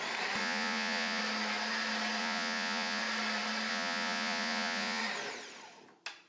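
Countertop blender running steadily at full speed, blending soaked dates and water into a frothy drink. It switches off about five and a half seconds in, and the motor winds down to a stop.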